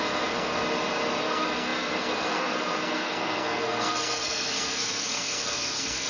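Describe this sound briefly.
Lägler Hummel drum floor sander running steadily, its motor humming and whining.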